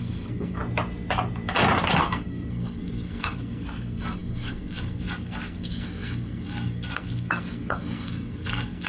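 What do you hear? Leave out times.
Wooden spatula knocking and scraping against a glass mixing bowl as a wet mix of anchovies, chopped green pepper and egg white is worked vigorously: faint irregular taps throughout.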